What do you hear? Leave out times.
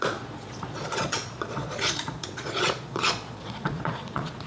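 Glass preserving jars clinking and knocking on a stone worktop as lids are put on and screwed down, with irregular taps and the scrape of the lid rings turning on the jar threads.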